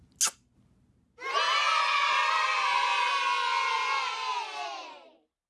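A brief kiss smack, then a group of children cheering and shouting together for about four seconds, fading out near the end.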